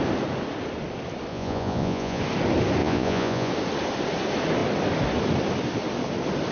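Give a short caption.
Ocean surf.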